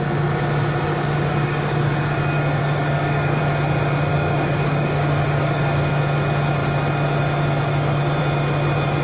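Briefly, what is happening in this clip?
GE H80 turboprop engine of a de Havilland Turbine Otter floatplane running at low power while taxiing on the water, heard from inside the cockpit: a steady drone with a strong low hum.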